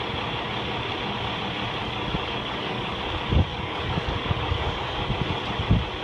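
Steady outdoor background noise, with two dull low thumps, one a little past halfway and one near the end.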